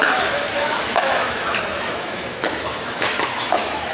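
Pickleball paddles hitting the plastic ball: several sharp pops about a second apart, ringing in a large hall over a murmur of voices.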